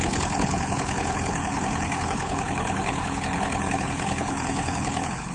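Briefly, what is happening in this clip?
Diesel tractor engine running hard while hauling a trolley loaded with soil through loose sand.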